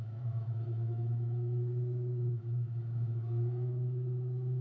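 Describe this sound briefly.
Dwarf race car's engine heard from inside the cockpit, running loud and steady at a constant pitch.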